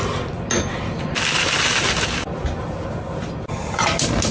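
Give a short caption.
Metal spoon clinking and knocking against a bowl while ingredients are spooned in and mixed into batter, in clusters of sharp clinks.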